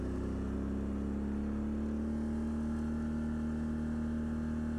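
Can-Am Outlander XMR 1000 ATV's V-twin engine pulling along at road speed, its pitch rising a little over the first second or so and then holding steady.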